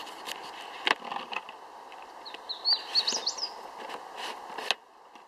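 A songbird singing one short phrase of quick rising and falling whistles about two and a half seconds in, over the steady sound of the woods. A few sharp knocks of the handheld camera being handled come through, the last just after five seconds, where the sound drops away suddenly.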